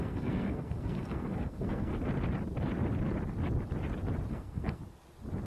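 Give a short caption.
Wind buffeting the microphone: a loud, steady low rumble of gusts.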